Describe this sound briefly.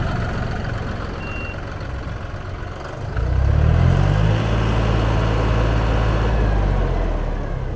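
John Deere 5065E tractor's 65 hp Tier 4 diesel engine running.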